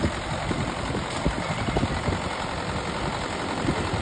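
Mahindra 585 tractor's four-cylinder diesel engine running steadily under load while it drives a Shaktiman rotavator through a flooded paddy field, puddling it, the blades churning wet mud.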